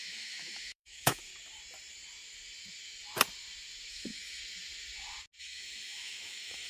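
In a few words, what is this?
insects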